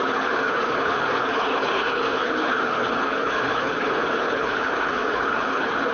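KONE roped-hydraulic elevator travelling between floors, its hydraulic drive giving a steady hum with a noisy hiss.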